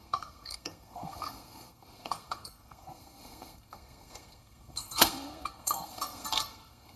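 Metal clinking and knocking as an electric actuator is fitted onto its steel frame mount and the bolt worked into place. Scattered light clicks, with a sharper clank about five seconds in that is the loudest, and a couple more soon after.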